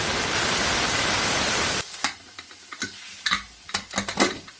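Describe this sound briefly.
Aluminium pressure cooker venting steam through its weight valve: a loud, steady hiss with a faint whistle tone in it, the sign that the cooker is at full pressure.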